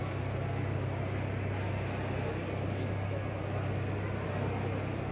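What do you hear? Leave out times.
A steady low mechanical hum of a machine running, over an even wash of background noise.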